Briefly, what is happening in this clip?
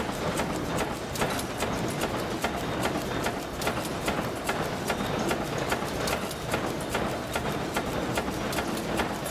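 Mechanical punch press stamping steel strip into perforated drawer slide rails.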